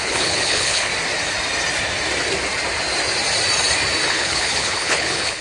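Footsteps on a dirt forest trail with leaves and branches brushing against the walker, a steady rustling, over a faint steady high-pitched tone. The rustling drops away suddenly near the end.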